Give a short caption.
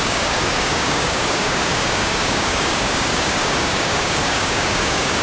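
Loud, steady static hiss, an even noise with no tone or rhythm in it.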